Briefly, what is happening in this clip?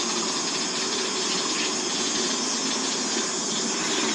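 Steady outdoor background noise: a high, even insect drone over a low hum of distant traffic, with no clear calls from the herons.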